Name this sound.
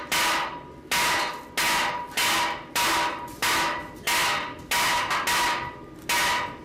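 forging hammers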